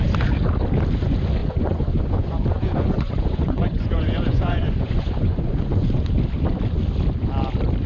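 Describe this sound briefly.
Strong wind buffeting the microphone, with choppy waves slapping and splashing against a kayak hull as it pushes through rough water.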